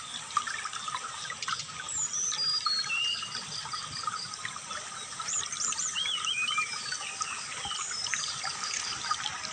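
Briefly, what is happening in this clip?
Trickling, flowing water with a brown-chested jungle flycatcher singing over it.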